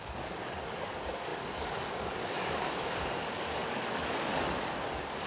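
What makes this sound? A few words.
ocean waves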